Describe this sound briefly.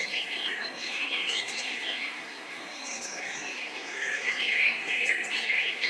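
A chorus of small birds chirping and singing.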